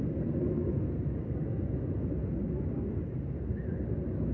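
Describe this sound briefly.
Cirebon Ekspres passenger train rolling past a station platform: a steady rumble of the carriages going by.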